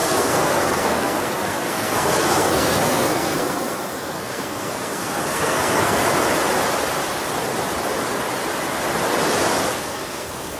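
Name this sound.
ocean waves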